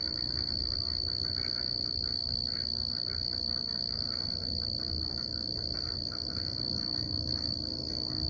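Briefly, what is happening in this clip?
Night chorus of crickets trilling in one steady, high, unbroken band, with fainter rapid chirping beneath it.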